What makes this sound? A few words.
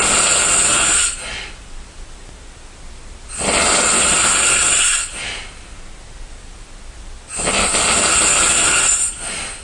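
snoring person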